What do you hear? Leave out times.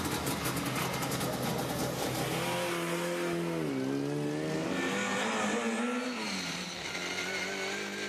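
BMW touring race car's engine heard from inside the cockpit under hard acceleration on track. The pitch climbs through the revs and drops back at each gear change, several times over.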